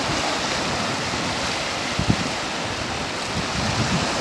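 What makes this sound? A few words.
ocean waves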